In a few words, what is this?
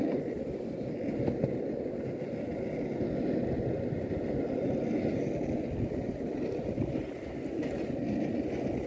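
skateboard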